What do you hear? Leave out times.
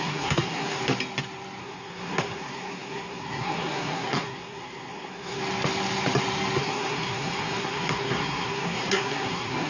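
Ground pork and onions sizzling in an enamel pot while a metal spoon stirs them, knocking and scraping against the pot in frequent short clicks, over a steady hum.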